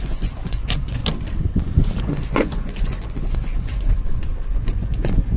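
Open-sea boat ambience: a steady fluttering low rumble of wind and boat, with scattered sharp clicks and knocks on deck.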